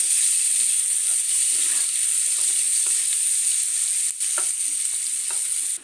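Sliced onions sizzling in hot oil in a frying pan, stirred with a spatula that scrapes and taps against the pan. The sizzling cuts off suddenly near the end.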